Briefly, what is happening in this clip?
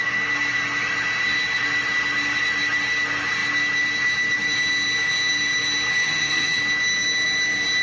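Flow bench running, its motors drawing air through a Harley-Davidson M8 cylinder head's port during a flow test: a loud, steady rush of air with a steady high whine.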